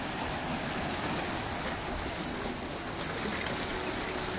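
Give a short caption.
Sea surf washing and swirling between shoreline rocks, a steady rushing of water.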